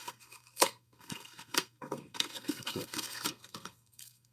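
Kitchen knife slitting open a thin cardboard Kinder Joy box, with a sharp snap about a second in, followed by cardboard tearing and rustling as the box is pulled open and the plastic egg taken out.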